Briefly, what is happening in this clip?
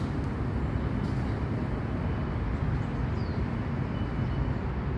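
Steady low rumble of city traffic.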